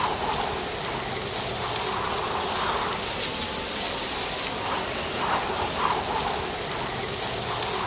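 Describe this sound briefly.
Steady patter and hiss like rain.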